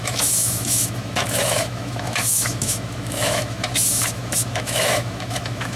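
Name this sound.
paper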